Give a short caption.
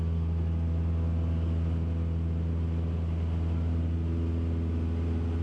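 Single-engine light aircraft's piston engine and propeller droning steadily in flight, a loud, even low hum.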